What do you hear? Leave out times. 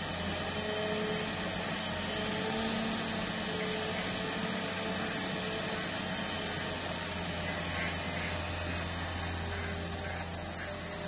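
Hitachi hydraulic excavator working: its diesel engine runs steadily under a low hum, with pitches that rise and fall as the hydraulics dig and swing.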